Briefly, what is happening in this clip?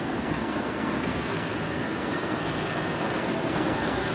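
Colas Rail Class 37 diesel locomotive 37099's English Electric V12 engine running loudly.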